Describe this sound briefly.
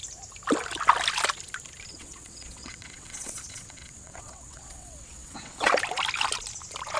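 Water splashing and sloshing in irregular bursts, as from hands or objects moving in water.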